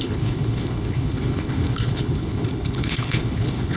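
A cat eating wet canned cat food, with small sharp wet clicks of chewing and licking: one about two seconds in and a quick run of several, the loudest, just after three seconds.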